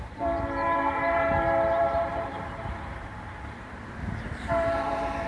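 Diesel locomotive air horn, a GE B23-7 of the Finger Lakes Railway, sounding a chord of several notes: one long blast of about two seconds, then a short blast near the end. A low rumble of the train runs beneath.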